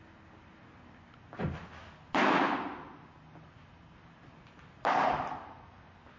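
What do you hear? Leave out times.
Three sharp pops of thrown baseballs smacking into a catcher's mitt, each ringing on in a long echo off the metal walls of the building.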